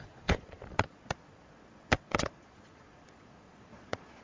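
Fingers handling an Asus G46VW laptop's underside, making scattered sharp taps and clicks, with a quick cluster about two seconds in and a single tap near the end.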